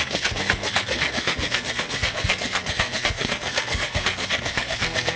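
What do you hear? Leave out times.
Ice rattling hard inside a two-piece Boston cocktail shaker as it is shaken to chill the drink, a rapid, even rhythm of clattering strokes.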